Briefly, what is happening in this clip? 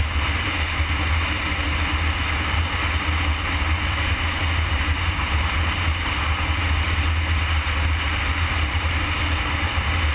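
Loud, steady wind rush on the microphone of a motorcycle-mounted camera cruising at highway speed, with the motorcycle's engine and road noise running underneath and no change in speed.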